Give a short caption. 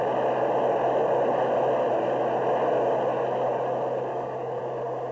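Grumman F-14A Tomcat jet passing overhead.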